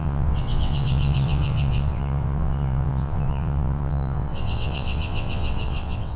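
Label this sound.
bird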